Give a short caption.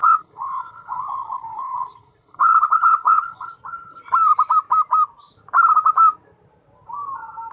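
Zebra dove (perkutut) singing.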